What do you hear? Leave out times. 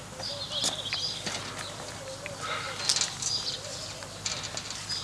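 Garden ambience with small birds chirping on and off, some short calls at a time. A few light, sharp clicks are heard now and then.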